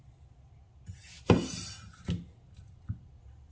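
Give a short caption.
A wide cleaver-style knife slicing through a zucchini on a wooden cutting board: each cut is a short crisp rasp ending on the board. A few spaced cuts come first.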